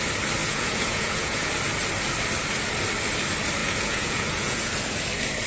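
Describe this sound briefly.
Small vertical water jets of a pool fountain splashing down onto the water, a steady rushing splash.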